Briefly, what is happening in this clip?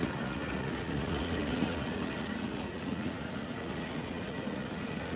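Battery-powered toy Thomas train running around plastic track.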